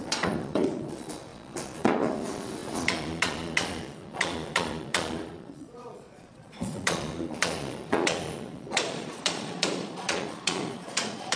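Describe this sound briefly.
Hammer striking aluminium formwork panels overhead: a run of sharp, irregular metallic knocks.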